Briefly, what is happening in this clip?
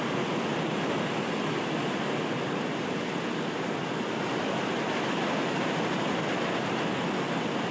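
Atlantic surf breaking and washing over a rocky shore: a steady rush of water that rises and falls gently in loudness as the sets come in.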